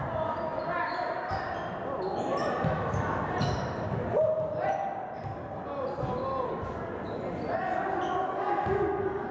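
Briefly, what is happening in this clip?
A basketball bouncing on a hardwood gym floor, in many short thuds through the clip, under the mixed voices and shouts of the crowd and players, echoing in a large gymnasium.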